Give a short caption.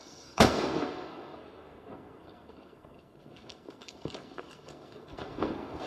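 Fireworks and firecrackers going off around the neighbourhood: a scatter of pops and crackles throughout.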